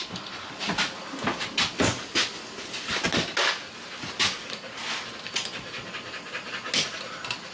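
A blade scraping and clicking as it cuts the caulking behind an aluminium diamond-plate trim strip on the trailer wall: a run of irregular short scrapes and clicks, with one sharper click near the end.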